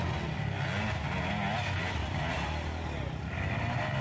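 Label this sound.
dirt bike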